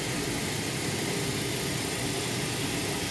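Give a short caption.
JR Freight EF510 electric locomotive moving slowly past at close range: a steady electric hum with the rumble of its wheels on the rails.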